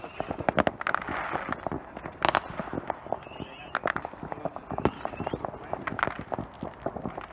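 Distant fireworks and firecrackers going off from many places at once: a dense, uneven run of sharp bangs and pops, several a second.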